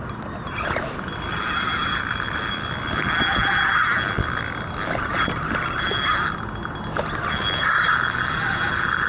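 Spinning reel under heavy load from a hooked carp: its drag ratchets as the fish pulls line off, in uneven surges, while the handle is cranked.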